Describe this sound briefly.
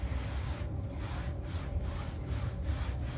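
A wet paintbrush scrubbing textured upholstery fabric in quick repeated back-and-forth strokes. A low hum runs underneath.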